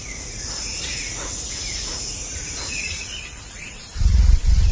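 Outdoor nature ambience: a steady high insect trill with faint, short bird chirps. About four seconds in, a much louder low buzz sets in suddenly and holds.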